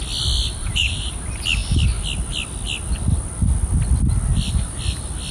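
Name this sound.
crow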